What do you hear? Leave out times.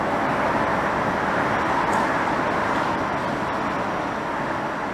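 Hitachi Rail Italy driverless metro train running away along the track.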